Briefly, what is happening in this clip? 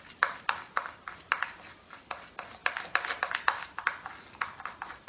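A plastic utensil stirring thick home-made slime in a small plastic cup: quick clicking, tapping and scraping against the cup's sides, coming in spells with a few short pauses.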